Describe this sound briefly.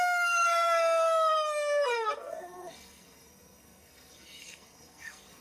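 Rooster crowing.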